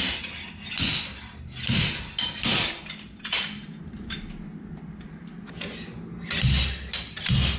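GearWrench slide hammer being worked to pull an old inner axle seal and spacer from an axle tube: the sliding weight hits its stop in sharp, ringing metallic clacks, about one a second. Five strikes come, then a pause of a few seconds, then the strikes start again near the end.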